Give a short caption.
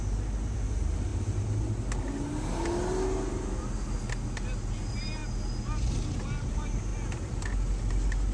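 A car engine running at idle as the car creeps along in slow traffic: a steady low rumble, with indistinct voices around it.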